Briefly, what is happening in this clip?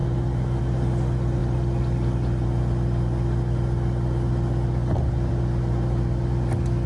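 Porsche Panamera Turbo's twin-turbo V8 idling steadily.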